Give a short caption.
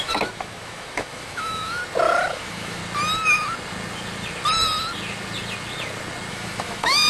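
Young kittens mewing again and again, short high cries that rise and fall in pitch, some of them loud, over a low steady hum.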